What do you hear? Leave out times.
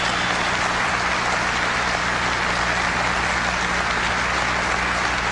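Large audience applauding.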